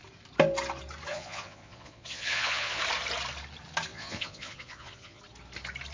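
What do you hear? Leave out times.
Water pouring and splashing in several bursts as a whole fish is rubbed with salt and rinsed in a metal bowl, with a few sharp knocks of the bowl between.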